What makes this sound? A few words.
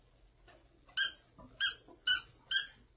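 dog toy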